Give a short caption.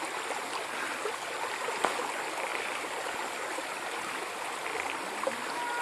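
Steady outdoor rushing hiss.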